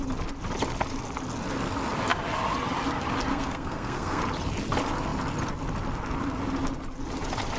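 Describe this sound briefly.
E-mountain bike riding along a forest trail: steady rolling and wind noise, with a constant hum and scattered clicks and rattles from the bike.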